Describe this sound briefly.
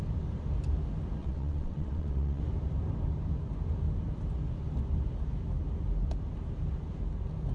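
Steady low rumble of a car driving on a wet road, heard from inside the cabin: engine and tyre noise at a constant cruising pace.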